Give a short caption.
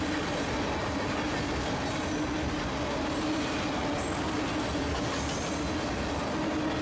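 Freight train tank cars rolling past at speed: a loud, steady rumble of steel wheels on the rails, with a clickety-clack from the wheels over the track.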